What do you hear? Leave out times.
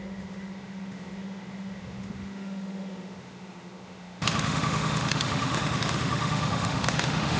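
An engine running at a low, steady idle.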